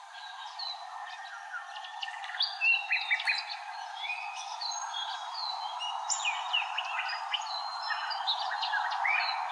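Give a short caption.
Many birds chirping and singing at once, short calls and quick whistled glides overlapping, over a steady background hiss.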